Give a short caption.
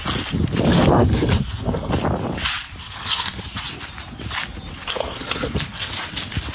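Irregular footsteps crunching and rustling through dry fallen leaves on grass.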